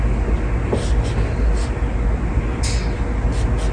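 Paintbrush loaded with dark green gouache working on paper: a few short, soft brush strokes, the clearest about three seconds in, over a steady low background hum.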